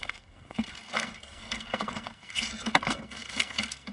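A patter of light, irregular taps and clicks.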